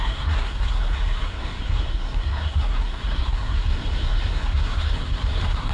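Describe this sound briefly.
Motorcycle riding at steady road speed: engine running under wind rushing over the microphone, with a heavy low rumble from the wind and no change in pace.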